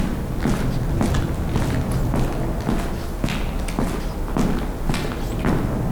Sentier de la Station, Charleroi, België - Roux Railway Tunnel
Walking through the creepy railway tunnel between Roux and the Canal